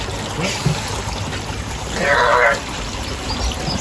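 A man's short, strained vocal cry, about half a second long, a little past halfway through: the sound of exertion in an arm-wrestling pull.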